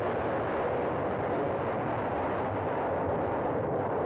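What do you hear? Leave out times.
Six solid-fuel Nike rocket motors propelling a locomotive down a track, a loud, steady rushing noise of rocket exhaust.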